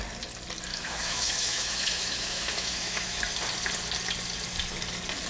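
Fish fillets frying in hot oil in a pan: a steady sizzle with small crackles and pops.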